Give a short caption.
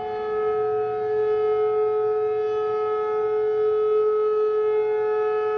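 Federal Signal Thunderbolt 1000A blower-driven outdoor warning siren sounding its steady alert tone, holding one pitch at full speed.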